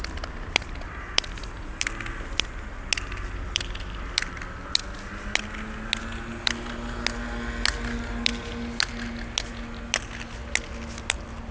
echo sounding traffic circle, to find the best reverb.
(SD702, DPA4060)
Maribor, Slovenia, 28 May 2012, ~11:00